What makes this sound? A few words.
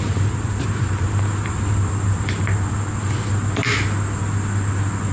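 air compressor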